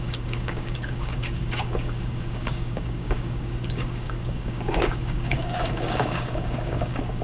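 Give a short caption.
A toddler chewing and eating, with scattered small clicks and taps, two of them louder, over a steady low hum.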